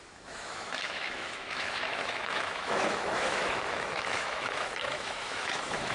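Ice skate blades scraping and carving on rink ice, the hiss swelling about half a second in, with several sharp clacks of hockey sticks and puck on the ice.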